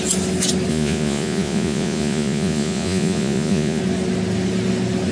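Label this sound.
machine hum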